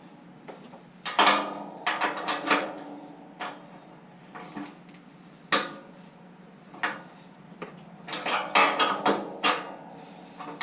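Irregular metallic clinks and taps of a combination wrench working steel nuts on a snow plow's spring bolt, locking one nut against the other. There is a sharp clink about a second in and a quick run of clinks near ten seconds.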